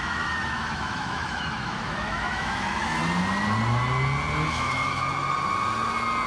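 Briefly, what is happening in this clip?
Several fire truck sirens wailing at once, their rising and falling tones overlapping.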